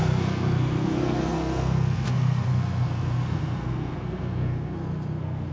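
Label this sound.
engine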